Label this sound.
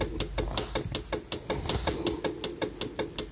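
ticking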